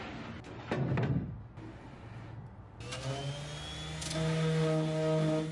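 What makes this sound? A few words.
orbital sander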